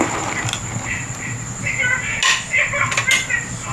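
Ladle knocking against an aluminium soup pot and the clam shells inside while stirring: a few sharp clinks, the loudest about two and a half seconds in.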